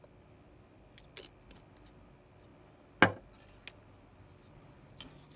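Scattered small clicks and taps of soldering tools on a workbench, the loudest a single sharp tap a little past halfway. Near the end, a soldering iron tip is scraped through a brass wool tip cleaner: a brief scratchy rustle ending in a click.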